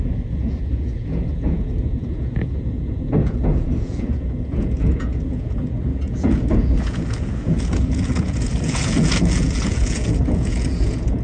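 Cabin noise inside a 381-series electric limited express train: a steady low rumble with irregular knocks, and a hiss from about seven to ten seconds in.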